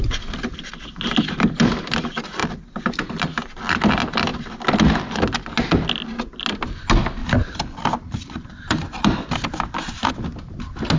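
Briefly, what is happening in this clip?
Plastic fairing trim and a rubber boot of a Honda Goldwing GL1500 being handled and pressed into place: an irregular string of clicks, taps and knocks of plastic, with rustling between them.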